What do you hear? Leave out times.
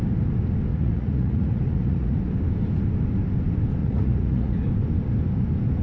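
Steady cabin noise inside a Boeing 787-9 airliner descending on approach: an even low rumble of engines and rushing air, with a faint steady hum running through it.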